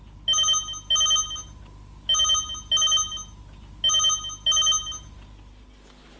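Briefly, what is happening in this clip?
Smartphone ringing: a ringtone of repeated double rings, four pairs of two short tones each.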